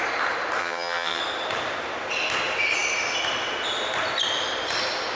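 Basketball sneakers squeaking on a hardwood gym floor as players run, many short high squeaks, with a basketball bouncing. One sharp knock about four seconds in.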